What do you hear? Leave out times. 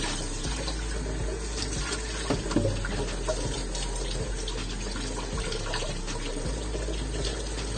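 Kitchen tap running steadily into a stainless steel sink, the stream splashing over duck liver and gizzard pieces as they are rinsed by hand, with a few light knocks.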